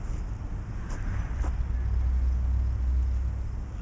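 Steady low rumble of outdoor background noise, with a couple of faint clicks a little after a second in.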